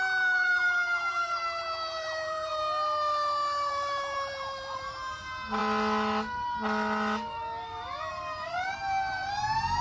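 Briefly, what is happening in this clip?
Several fire trucks' sirens sounding together as they pass: long wails falling slowly in pitch, overlapped by faster up-and-down yelping sirens.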